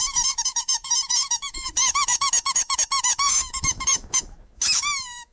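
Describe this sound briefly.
Rubber squeaky toy squeaked over and over, with its pitch wobbling up and down.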